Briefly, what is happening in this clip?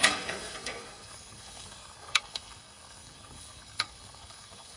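Green beans, courgette and tomatoes sizzling in olive oil in a pan over a charcoal fire, a steady frying hiss.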